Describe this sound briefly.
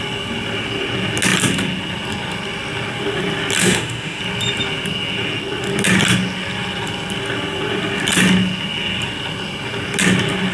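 Plastic marble-run toy machine running.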